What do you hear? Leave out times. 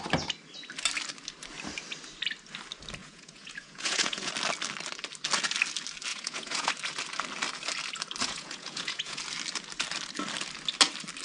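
Rustling and crinkling of packaging and paper towel, with scattered clicks and taps, as hands unpack a new diesel fuel filter and fit the element into its bowl.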